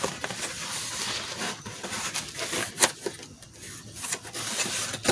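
Cardboard shipping box being opened and handled by hand: flaps rustling and scraping, with a few sharp crackles and knocks, the loudest a little past the middle.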